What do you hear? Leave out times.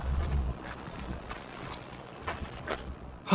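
Wind rumbling on the microphone.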